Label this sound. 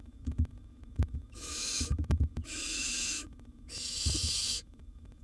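barn owl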